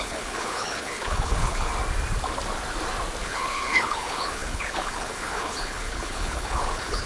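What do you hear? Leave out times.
Several birds calling and chirping.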